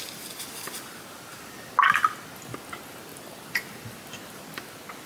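Mostly near silence, broken about one and a half seconds in by a brief scratchy rustle as a wet paintbrush is wiped across a paper towel, then a few faint ticks.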